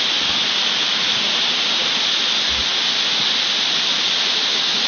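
Steady rushing of a three-tiered waterfall: an even, unbroken hiss.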